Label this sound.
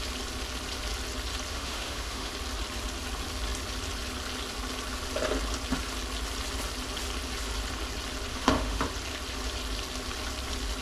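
frying pan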